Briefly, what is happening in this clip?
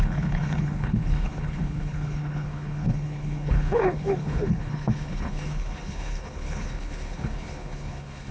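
Motorboat engine running steadily at speed, with irregular thumps as the hull hits the waves.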